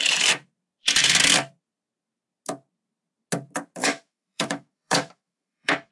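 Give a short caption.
Small gold magnetic balls clicking and clattering against one another as they are handled, laid out as a flat sheet and snapped together in layers. Mostly sharp single clicks.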